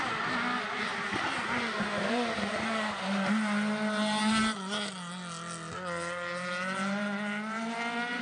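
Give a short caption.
Rally cars (a Renault Clio and Peugeot 208s) driven hard one after another, engines revving high and rising and falling in pitch through gear changes and lifts.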